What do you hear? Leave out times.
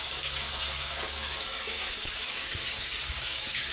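Water running steadily from a tap.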